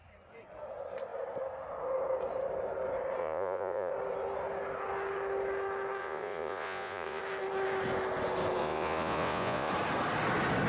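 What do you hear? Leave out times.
Avro Vulcan XH558's four Rolls-Royce Olympus jet engines growing louder as the bomber approaches.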